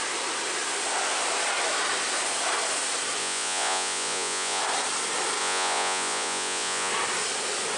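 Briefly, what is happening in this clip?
Pressure washer jet spraying water onto a car's rear body panels, tail lights and bumper: a steady hiss of spray with frequent short, louder splashes as the jet sweeps across the surfaces.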